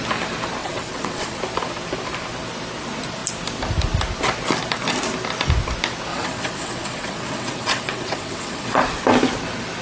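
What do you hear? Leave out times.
Plastic blister packaging being cut and pried open with a small folding multitool knife.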